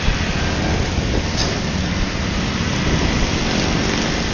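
V-twin motorcycle engines running at low speed: the rider's Keeway V250 and a Harley-Davidson touring bike just ahead, with a steady deep rumble. A brief click sounds about one and a half seconds in.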